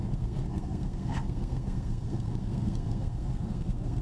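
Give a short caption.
Cabin noise of a Boeing 777-300ER in descent, heard from a window seat: a steady low rumble of airflow and its GE90 engines, with a few faint clicks scattered through it.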